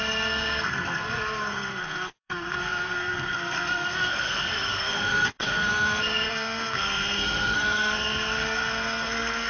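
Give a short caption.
Onboard sound of a superkart's twin-cylinder two-stroke engine at full throttle, held high in its revs around 13,000 rpm.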